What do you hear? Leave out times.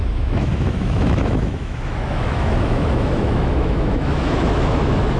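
Steady rush of wind through the open door of a jump plane in flight, mixed with the aircraft's engine noise, buffeting a helmet camera's microphone.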